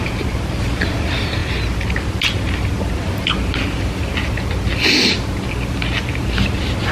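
A person eating close to the microphone: soft chewing of a cheeseburger and a plastic fork picking at animal-style fries in a paper tray. A sharp click comes about two seconds in, and a short, louder rush of noise comes about five seconds in.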